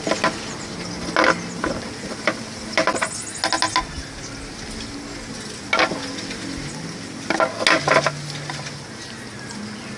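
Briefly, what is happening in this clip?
Hard plastic clicks and knocks of PVC pipes and fittings being handled and pushed together on a workbench, irregular and spread out.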